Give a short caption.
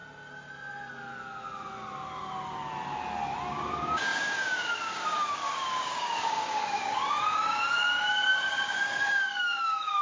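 Emergency vehicle sirens on responding fire-rescue apparatus.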